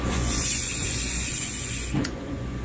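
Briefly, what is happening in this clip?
Refrigerant gas hissing out of a freezer's snapped-off copper line where the pinch-off tool is not sealing fully.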